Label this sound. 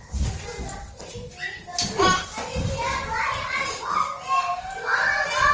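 children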